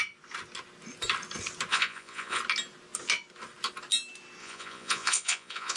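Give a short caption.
Irregular clicking, rattling and scraping of metal parts and wiring being handled as the ceiling fan's wires are pushed back into the electrical box, with a faint steady hum underneath.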